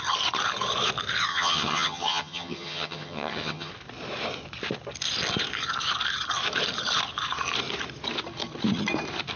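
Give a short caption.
A person crunching and chewing powdery refrozen ice: a continuous run of dense, irregular crackling crunches as the ice breaks up between the teeth.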